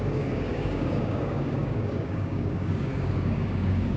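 Small single-cylinder scooter engine running steadily at idle, a low even drone.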